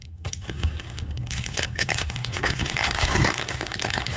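A baseball card pack's paper wrapper being torn open and crinkled by hand, in irregular crackles that grow denser and louder after the first couple of seconds.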